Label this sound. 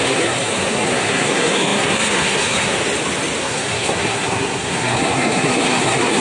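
sea waves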